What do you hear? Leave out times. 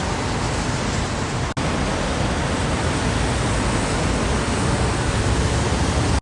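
Steady rushing hiss of heavy rain and tyres on a wet freeway, with a few brief dropouts.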